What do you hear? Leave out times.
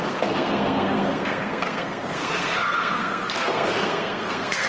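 Ice hockey game sound in an indoor arena: repeated thuds and knocks of the puck and players against the boards and glass, over a steady clatter of sticks and skates on the ice.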